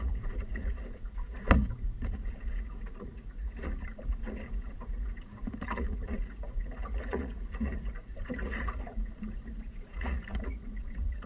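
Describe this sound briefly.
Wind buffeting the microphone with water slapping against a small motorboat's hull, broken by irregular knocks.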